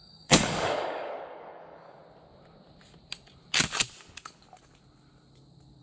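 A single gunshot, sharp and loud, its echo rolling away through the woods over about a second and a half. A few sharp clicks and knocks follow about three to four seconds in.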